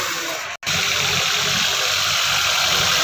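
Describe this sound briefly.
Maruti Suzuki petrol engine idling steadily, running so that its fuel injectors' operating sound can be checked with a sound scope.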